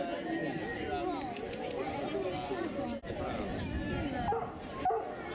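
Crowd chatter, with a pack of foxhounds barking and whining among the voices.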